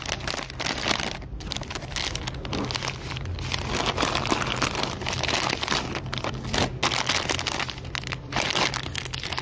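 Plastic bags of soft-plastic fishing lures crinkling and rustling as a hand rummages through a box of them, in dense, irregular bursts of crackle.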